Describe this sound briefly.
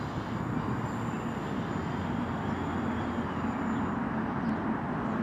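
Class 153 single-car diesel railcar running away up the line, its engine and wheels a steady rumble that grows slightly louder.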